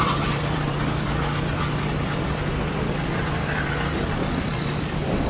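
Motorcycle engine running at a steady cruising speed: a steady low hum with wind and road noise, and a brief louder rumble near the end.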